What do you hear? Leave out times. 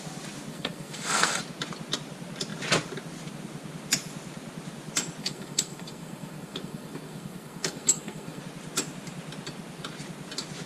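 Scattered light metallic clicks and taps of a spanner on the trim-line nut and bolts of a MerCruiser stern drive as the fittings are undone.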